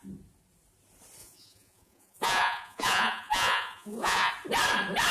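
Puppy barking: one sharp bark at the start, then after a pause of about two seconds a run of short, high barks, about two a second.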